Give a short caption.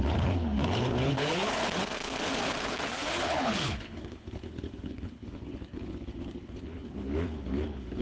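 Naturally aspirated Honda CRX drag car.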